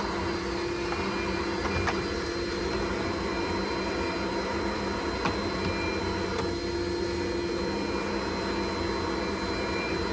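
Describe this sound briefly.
DeWalt wet/dry shop vacuum running steadily, with a constant motor whine.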